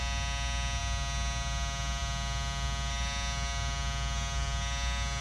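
Wahl Peanut electric shaver running with a steady buzz while its blade is worked against the back of embroidery stitches on a shirt.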